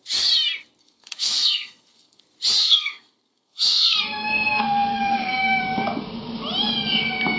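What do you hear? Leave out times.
A young kitten meowing over and over: about a dozen short, high meows with gaps between them.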